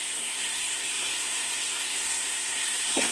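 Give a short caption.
Chopped onions and green chillies frying in oil in an aluminium kadai, a steady sizzle.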